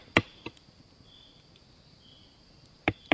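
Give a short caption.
A small hammer tapping a wood chisel into a stick.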